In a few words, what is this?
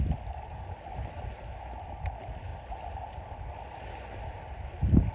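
wind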